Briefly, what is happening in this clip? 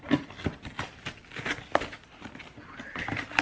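Cardboard shipping box being handled and its flaps pulled open: an irregular run of sharp crackles, scrapes and knocks of cardboard.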